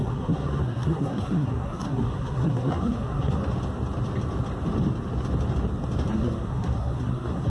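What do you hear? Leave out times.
Interior running noise of an AREX 1000 series electric express train at speed: a steady low rumble of wheels on rail and car-body noise, heard sped up fourfold.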